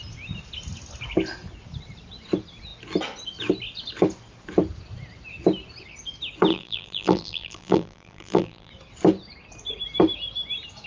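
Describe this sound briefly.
Steel cleaver chopping shallots on a wooden chopping block.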